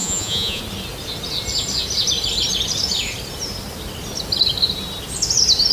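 Songbirds singing, a dense run of quick high chirps and trills that grows busiest near the end.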